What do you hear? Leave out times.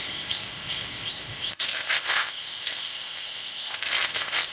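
Freshly cut bamboo shoots being handled and packed into a woven plastic basket.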